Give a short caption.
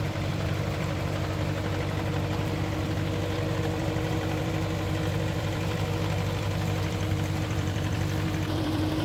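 An Allis-Chalmers G tractor's small four-cylinder gasoline engine running steadily at low revs.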